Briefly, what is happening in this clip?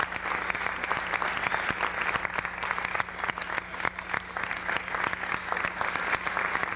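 Theatre audience applauding steadily, a dense patter of many hands clapping at once.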